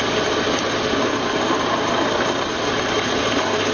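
Metal lathe running steadily, its collet chuck spinning while the tool bit turns down the end of an M10 threaded rod.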